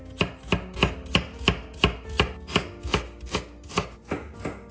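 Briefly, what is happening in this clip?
Kitchen knife slicing celery stalks on a wooden cutting board.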